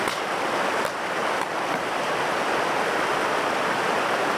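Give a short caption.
Stream water rushing steadily, with frequent small sharp clicks over the flow.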